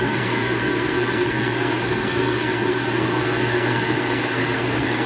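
Steady mechanical hum of a running appliance, even and unchanging, with a faint high steady tone over it.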